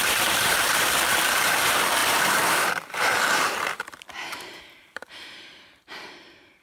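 Skis sliding and scraping over crusty spring snow, a loud rough hiss that stops about three and a half seconds in. Then come heavy breaths, one about every second, as the skier stands catching her breath.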